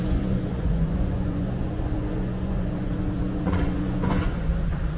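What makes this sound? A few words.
car engine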